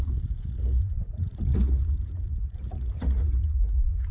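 Wind buffeting the microphone on a small boat at sea, a gusty low rumble, with a few sharp knocks near the middle and end as the angler works his rod and reel.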